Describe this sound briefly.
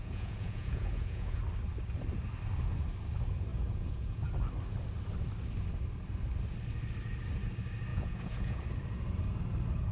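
Suzuki V-Strom motorcycle's V-twin engine running at a steady cruise, with wind rushing over the microphone.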